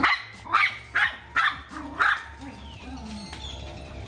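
Rottweiler puppies barking in short, sharp yaps, about five in the first two and a half seconds, then quieter. Excited play barking while chasing a flirt-pole lure.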